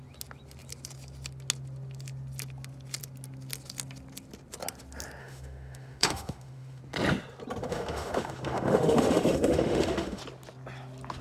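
Gloved hands working the plastic ride-height sensor link off its ball-socket mount, giving small plastic clicks and scrapes over a steady low hum. About six and a half seconds in, a louder stretch of rustling handling noise lasts a few seconds.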